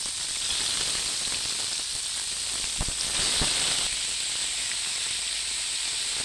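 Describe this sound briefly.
Diced raw pork frying in a hot steel wok with garlic, onion and ginger: a steady sizzle.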